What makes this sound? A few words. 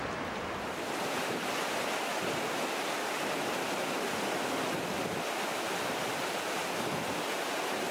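rapids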